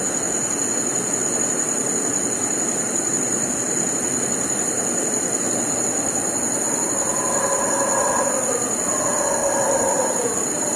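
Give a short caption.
Crickets chirring in a steady, high-pitched chorus over constant hiss.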